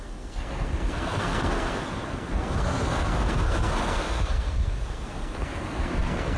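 Small waves washing onto a sandy beach, with wind buffeting the microphone. The surf and wind swell up about a second in and ease off again, and the sound cuts out for an instant near the end.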